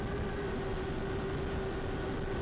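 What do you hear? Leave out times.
Brushless motors and four-bladed props of a small FPV quad (Xing 1404 motors) buzzing in flight, picked up by the Zeus Nano VTX's onboard microphone: a loud, steady motor whine that dips briefly in pitch a few times, over a heavy hiss, with nothing above the mid treble, as through a small transmitter mic.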